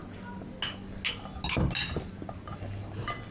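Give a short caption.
Fork and spoon clinking and scraping against a ceramic plate during a meal, in irregular sharp clinks, with chewing between them.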